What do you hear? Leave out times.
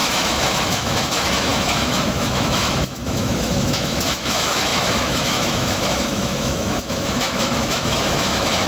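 A PCB component disassembly machine running, with waste circuit boards tumbling and rattling inside its heated rotating drum as the loosened components are knocked off and drop out. It makes a steady mechanical noise, dense with small clicks and clatter.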